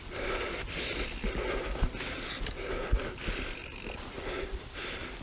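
Mountain bike riding over muddy forest singletrack: tyre noise with chain and frame rattle, and two sharp knocks from the bike about one and a half and three seconds in, the second the loudest. Under it the rider's breathing comes and goes every half second or so.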